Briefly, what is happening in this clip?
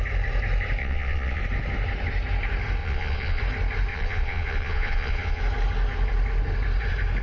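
Diesel engines of a large container ship and the harbour tug alongside it running steadily: a deep rumble with several steady humming tones over it.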